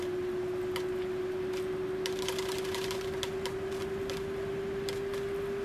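Fisher & Paykel Washsmart WA8560G1 top-loading washing machine with its basket spinning: a steady motor whine that slowly rises in pitch, over a rushing background with scattered light ticks, thickest about halfway through.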